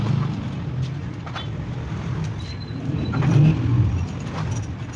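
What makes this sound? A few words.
engine parts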